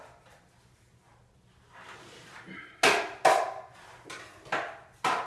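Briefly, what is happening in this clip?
Drywall hand tools being worked against the wall at the top of a ladder.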